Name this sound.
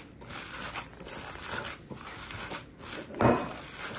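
meat mixing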